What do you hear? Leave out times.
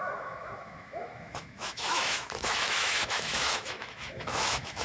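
A pack of coyotes yipping and howling together, many wavering, warbling calls overlapping.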